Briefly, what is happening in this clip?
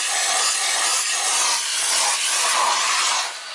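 Numatic Henry vacuum cleaner running, sucking air through its hose and nozzle along car seats and interior trim. The rush of air shifts in tone as the nozzle is pressed against surfaces and lifted off, with brief dips a couple of times.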